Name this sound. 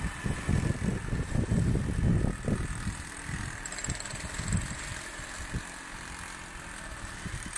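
wind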